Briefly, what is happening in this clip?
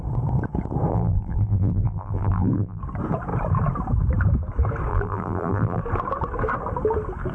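Muffled rushing water and handling noise from an underwater camera housing as a freediver swims, with frequent small clicks and knocks throughout.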